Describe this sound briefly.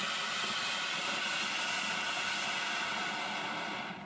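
Small ground fountain firework hissing steadily as it sprays sparks.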